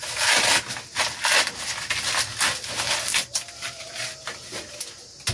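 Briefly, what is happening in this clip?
Dry corn husks crackling and tearing as an ear of dried corn is husked by hand, in a run of irregular rustles and sharp crackles.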